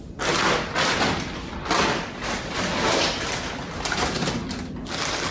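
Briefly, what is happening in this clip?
Handling noise of groceries on a kitchen counter.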